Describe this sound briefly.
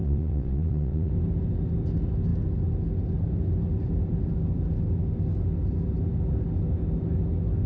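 Steady drone inside the cabin of an Airbus A320 in flight: engine and airflow noise with a few constant hum tones, unchanging throughout.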